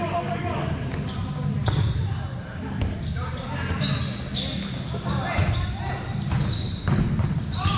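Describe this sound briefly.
Dodgeballs thudding and bouncing off the floor, walls and players, scattered impacts throughout, amid indistinct shouts and chatter from players, all echoing in a large gymnasium.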